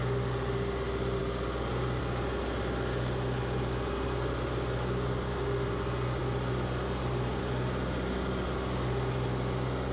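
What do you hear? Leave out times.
Compact tractor's diesel engine running steadily at an even speed, heard close up from the driver's seat. The wheels churn through paddy mud and water.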